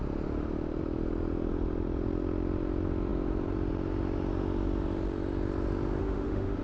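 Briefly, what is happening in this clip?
Motorcycle engine running at a steady cruise over a steady low rumble.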